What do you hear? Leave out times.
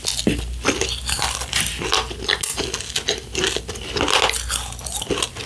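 A person chewing UFO candy, a crisp wafer disc topped with candy sprinkles: a long run of many quick, irregular crunches.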